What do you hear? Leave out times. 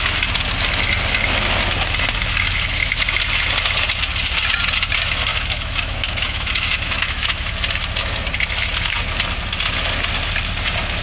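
2A modified crushed limestone pouring out of the raised bed of a 2007 Chevy 3500HD dump truck through the open tailgate, a dense clattering stream of stone over the low rumble of its 6.0 gas engine.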